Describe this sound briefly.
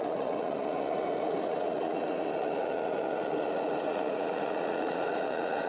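Radio-controlled scale model trucks driving in convoy, giving a steady diesel-truck engine drone with an electric whir. The drone has little deep bass, as from the trucks' small sound-module speakers.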